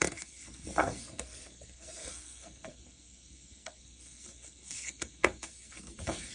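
Two page turns of a paper coloring book by hand, each a short run of rustling and flapping paper. The first comes right at the start, the second a little past halfway.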